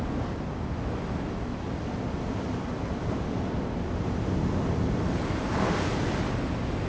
Gangzai, Manzhou Township - Beside the fishing port
Beside the fishing port, wind sound, Sound of the waves, Tetrapods
Zoom H2n MS+XY